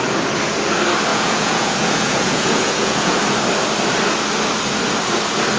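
High-pressure car-wash wand blasting a steady jet of water onto a Daewoo Lanos 1.5 8-valve cylinder head on a tiled floor, a loud even hiss of spray that shuts off at the very end.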